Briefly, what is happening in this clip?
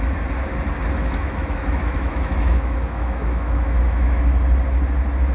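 Diesel locomotives of a departing freight train, a GE ES44 with its V12 GEVO engine in the lead and an F59PH behind it, running under load as they pull slowly past, a deep steady rumble that grows gradually louder.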